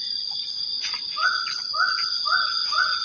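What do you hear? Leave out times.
Forest insects, crickets among them, trilling steadily at dusk.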